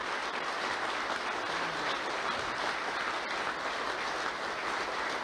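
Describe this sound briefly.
A congregation giving a standing ovation: sustained applause of many hands.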